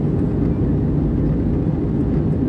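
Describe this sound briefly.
Airbus A320 cabin noise in flight, heard from a window seat beside the wing: a steady drone of the engines and rushing airflow with a few low hums, unchanging throughout.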